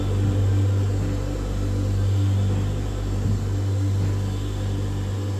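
VzBot 3D printer running a fast print: a steady hum of its motors and fans, with the lowest part of the hum dipping briefly about every second and a half.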